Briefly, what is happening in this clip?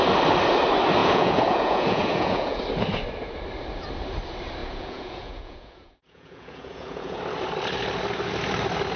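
Class 37 diesel locomotives pass at speed, engines running loud.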